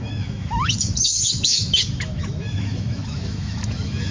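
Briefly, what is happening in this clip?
Baby macaque screaming.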